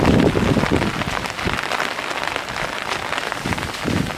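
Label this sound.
rain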